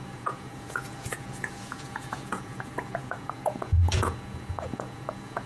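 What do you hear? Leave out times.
Close-miked ASMR mouth pops and tongue clicks, made as an imitation of nature sounds.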